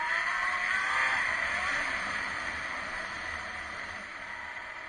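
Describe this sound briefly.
Snowmobile engine running under way.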